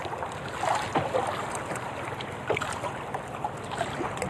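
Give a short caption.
Choppy sea water slapping and splashing against the hull of a small outrigger canoe, with irregular short splashes over a steady wash of wind and water.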